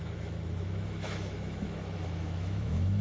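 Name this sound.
car engine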